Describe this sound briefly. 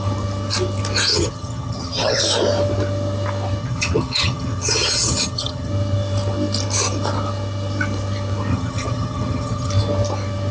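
Eating noises from a person at a meal.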